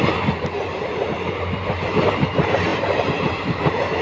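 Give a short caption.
Passenger train passing close by at speed, its wheels clattering rapidly over the rails, with a steady low hum underneath.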